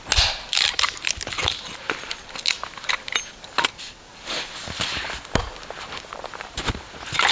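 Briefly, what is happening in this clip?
Hatchet splitting firewood into kindling on a chopping block: irregular sharp chopping blows, some in quick runs, with the wood cracking apart.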